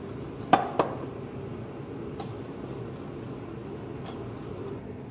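Wire whisk beating pancake batter in a glass bowl, the wires ticking against the glass, with two sharp clinks close together about a second in.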